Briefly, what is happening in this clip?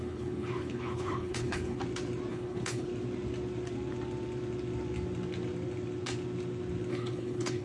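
A few sharp plastic clicks from a laptop's battery latch being slid and its battery pack being pulled out, over a steady background hum.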